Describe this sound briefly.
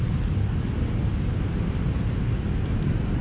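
Steady low rumble of outdoor city ambience, an even haze of noise with no distinct events.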